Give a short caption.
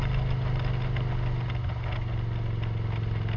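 Victory motorcycle's V-twin engine running under way, with wind noise.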